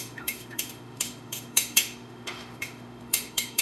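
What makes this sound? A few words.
dishes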